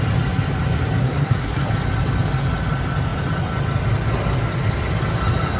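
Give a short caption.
A 2020 Ford Transit AWD running on a lift, its engine and driveline turning steadily: a low, even drone with a faint steady whine on top.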